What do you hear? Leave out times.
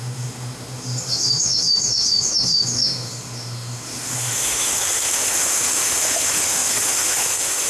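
A bird sings two quick phrases of rapidly repeated high notes.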